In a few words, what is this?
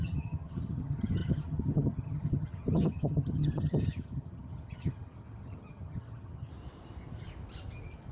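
bird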